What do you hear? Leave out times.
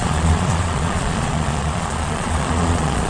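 Steady heavy rain with thunder rumbling low underneath.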